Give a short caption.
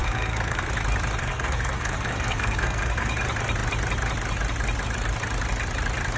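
Mercedes-Benz diesel engine idling with a steady clatter while its injector line nuts are cracked open one at a time with a wrench. This is a cylinder balance test to find a dead cylinder.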